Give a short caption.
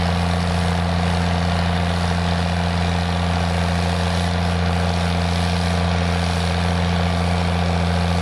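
New Holland 8360's 7.5-litre six-cylinder turbocharged diesel running steadily under load, pulling a trailed sugar beet harvester. The engine gives a loud, even drone at a constant speed.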